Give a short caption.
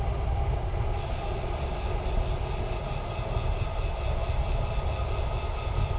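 A vehicle running steadily: a continuous low rumble with a constant hum at two pitches.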